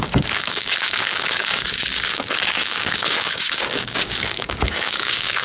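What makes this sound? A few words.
card pack wrapper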